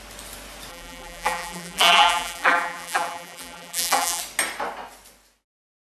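Kitchen knife cutting an onion and knocking on a wooden cutting board, about six sharp knocks each with a short ring-out, stopping suddenly about four and a half seconds in.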